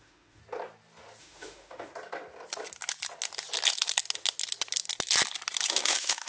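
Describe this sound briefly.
Foil wrapper of an Upper Deck MVP hockey card pack being torn open and crinkled by hand.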